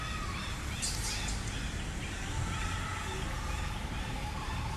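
Outdoor ambience: a steady low rumble with faint, short high chirps scattered through it and a thin wavering tone from about halfway on. There is a brief crackle about a second in.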